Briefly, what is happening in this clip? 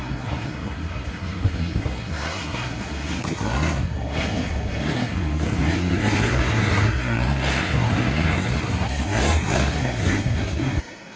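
Motocross dirt bikes on a dirt track, engines revving up and down in pitch.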